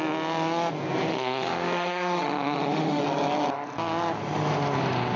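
Several hatchback race cars' engines running hard on a dirt circuit, their pitches wavering slightly as the cars pass. The sound drops suddenly for a moment about three and a half seconds in, then resumes.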